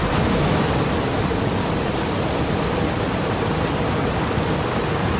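Small waterfall cascading over boulders into a river: a steady rush of falling and splashing water.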